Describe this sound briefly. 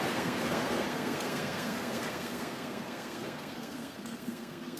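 Heavy storm rain on the building, heard from inside as a steady hiss that slowly gets quieter, with a few faint ticks.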